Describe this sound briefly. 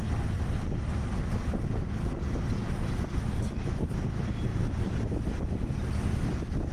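Auto-rickshaw engine running steadily as it drives through city traffic, heard from inside the open cab, with road rush and wind on the microphone.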